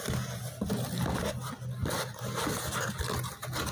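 Cardboard box and paper packing rustling and crinkling as a glass bowl is packed back into its box by hand, with a few light knocks.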